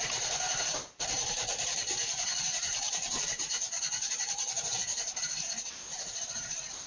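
Hand-cranked winding gear of a weight-driven turret clock being turned to wind one of its roughly 200 kg driving weights up the tower: a fast, continuous rasping clatter of clicks. It breaks off for a moment about a second in, picks up again and grows quieter towards the end.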